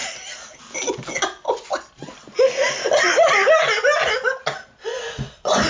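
A woman laughing hard in breathy, sputtering fits, strongest about two and a half seconds in and again near the end.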